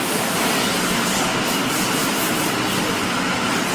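Steady city street noise: an even hiss of traffic and urban background.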